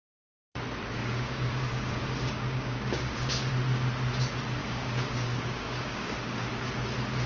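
Silence for about a second, then the steady low mechanical hum of a workshop's room tone, like a running fan, with a few faint ticks.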